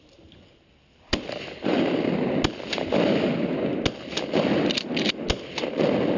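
A volley of shotgun blasts at flying ducks: one very loud shot about a second in, then seven or eight more from the hunters over the next four seconds, with a loud rushing noise filling the gaps between the shots.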